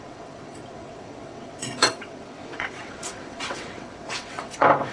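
Dishes and cutlery being handled: a few clinks about two seconds in, scattered lighter clicks, and one sharper knock near the end as a plate is set down.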